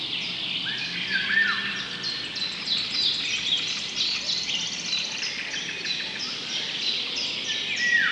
Sudeikiai, Lithuania, at Alausas lake
birds and everything at the lake